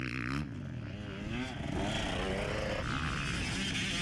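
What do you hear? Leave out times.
Enduro motorcycle engine being ridden hard on a dirt track, its pitch repeatedly rising and falling as the rider opens and closes the throttle through the turns.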